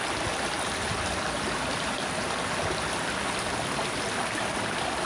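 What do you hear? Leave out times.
Steady rushing of a shallow stream flowing over a rocky bed.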